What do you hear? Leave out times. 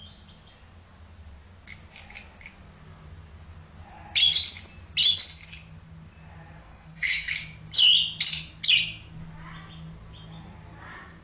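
Orange-headed thrush singing.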